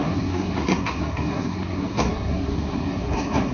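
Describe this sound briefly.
Heavy diesel engines of a crawler excavator and a Komatsu D85EX bulldozer working in rock, a steady deep drone.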